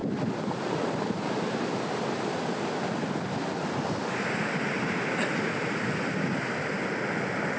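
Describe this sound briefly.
Wind buffeting the microphone over the steady rush of breaking surf.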